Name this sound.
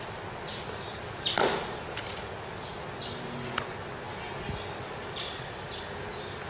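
martial arts strike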